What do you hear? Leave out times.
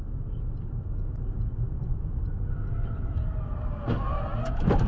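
Car driving, heard from inside the cabin as a steady low road and engine rumble.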